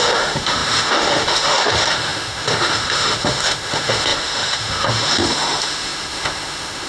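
Footsteps crunching and scuffing on loose rock rubble, with small stones clattering, in an irregular run of steps that grows quieter over the last couple of seconds.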